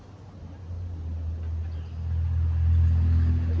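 A low, steady engine rumble that swells about a second in and is loudest near the end.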